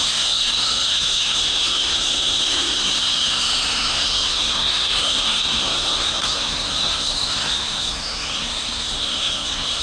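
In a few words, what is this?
quadcopter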